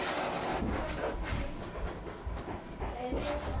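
Hands brushing and patting floured bread dough in a rattan proofing basket: a soft rustling and scraping, loudest in the first half-second, then fainter strokes.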